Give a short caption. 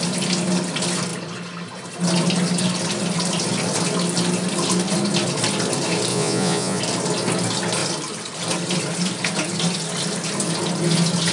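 Kitchen tap running hot water into a stainless-steel sink, splashing onto a plastic colander of shucked oysters as they are rinsed, with a low steady hum under the hiss.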